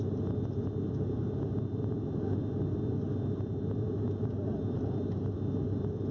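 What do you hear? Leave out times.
Steady low drone of an ATR 72-600's two turboprop engines and propellers heard inside the cabin at climb power just after takeoff. It holds an even level, with no change in pitch.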